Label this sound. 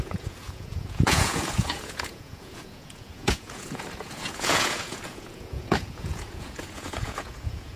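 hoe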